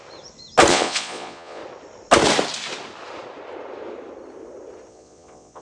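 Two shots from a PSA PA10 AR-10 pistol in .308 with a 12.5-inch barrel, about a second and a half apart, each trailing off in a long echo. A faint click follows near the end.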